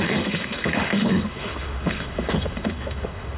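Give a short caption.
Irregular handling noise.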